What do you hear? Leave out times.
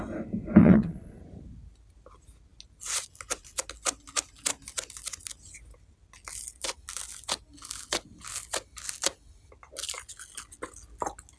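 Slime being pressed, scooped and peeled off plastic trays by hand, giving runs of sticky crackling and popping clicks.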